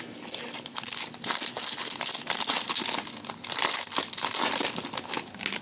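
Foil trading-card pack wrapper crinkling and rustling in quick, sharp crackles as it is handled and torn open, loudest about three and a half and four seconds in.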